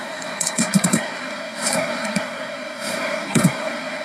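Keystrokes on a MacBook keyboard: a quick run of about five key clicks about a second in, then a single louder key click near the end.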